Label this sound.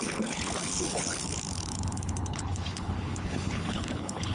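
fishing reel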